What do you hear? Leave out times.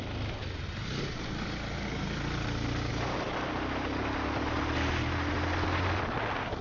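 Motorcycle engine running as the bike rides along a lane, with wind noise on the microphone. The engine's low hum is steady.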